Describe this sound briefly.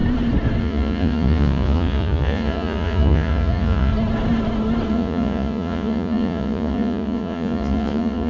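Bike tyres rolling over a dirt trail, with wind buffeting the helmet-camera microphone.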